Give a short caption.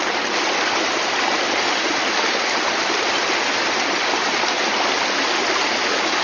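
Stream water rushing, a steady loud hiss with no let-up.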